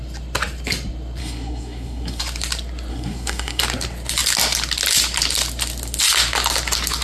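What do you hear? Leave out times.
Foil wrapper of a Pokémon Scarlet & Violet 151 booster pack being torn open and crinkled.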